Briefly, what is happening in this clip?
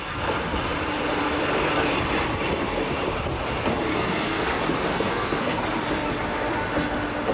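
Eizan Electric Railway two-car electric train passing close by.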